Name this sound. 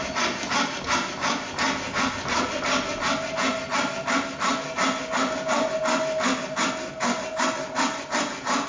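fretsaw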